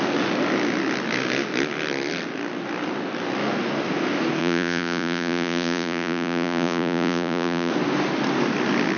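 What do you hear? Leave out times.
Several 450-class supercross motorcycles racing, their engines running together as a steady drone whose pitch rises and falls with the throttle.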